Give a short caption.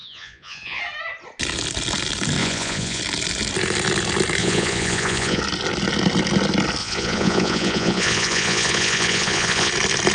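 Water running steadily from a tap, starting suddenly after a brief chicken cluck.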